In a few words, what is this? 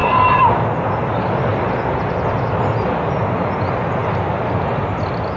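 steam locomotive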